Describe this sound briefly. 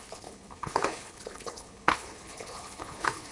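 Hands mixing raw chicken pieces in a curry marinade: faint wet squelches and small clicks.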